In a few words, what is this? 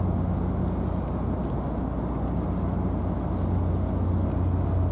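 engine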